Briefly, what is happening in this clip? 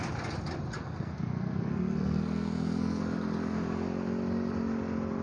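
Street traffic running steadily.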